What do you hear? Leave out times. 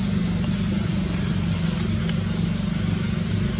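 A steady low mechanical hum, like an engine running, with a few faint ticks over it.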